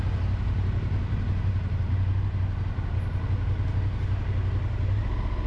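Ducati Monster 1200S's L-twin engine running at low revs as the bike rolls slowly toward the curb, a steady low rumble that drops to a deeper note near the end.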